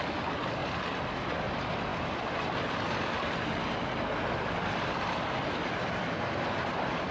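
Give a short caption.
Steady rush of water and wind as a container ship passes through the strait, with a faint low steady hum underneath.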